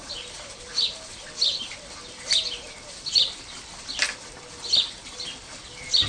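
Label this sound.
bird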